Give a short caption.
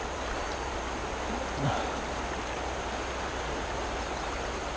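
Steady rushing of creek water running high, an even hiss.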